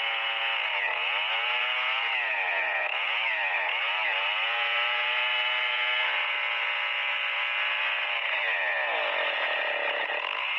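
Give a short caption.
STIHL 070 two-stroke chainsaw running hard while ripping lengthwise through a Merbau log. Its engine note dips and climbs back again and again as the bar is worked forward and back through the cut.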